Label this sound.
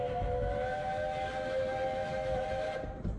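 steam whistle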